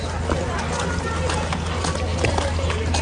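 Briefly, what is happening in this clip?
Footsteps on wet concrete pavement, short scattered steps, with the indistinct chatter of a crowd of people walking nearby.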